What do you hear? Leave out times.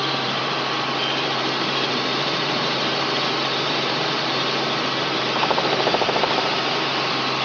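Robinson R44 helicopter in flight, heard from the cabin: the steady drone of its Lycoming six-cylinder piston engine and rotor system, even in pitch and level throughout.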